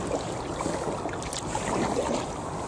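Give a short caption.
Kayak paddle strokes in calm canal water: the blades dipping, splashing and dripping.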